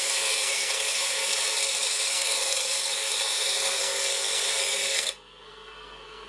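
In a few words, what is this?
grinder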